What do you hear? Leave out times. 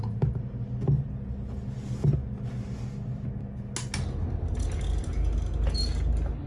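Water poured from a glass pitcher into a drinking glass in two pours, with sharp clinks and knocks as glass and small objects are set down on a wooden desk.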